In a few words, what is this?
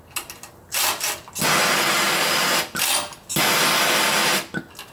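impact driver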